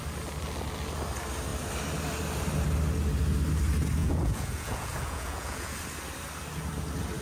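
Excursion yacht under way: a steady low engine drone, with water rushing along the hull and wind buffeting the microphone. The wind rumble is heaviest in the first half and drops suddenly about halfway through.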